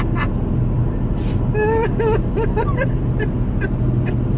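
Steady road rumble inside a moving car's cabin, with a young child giving a few short high-pitched giggles about two seconds in.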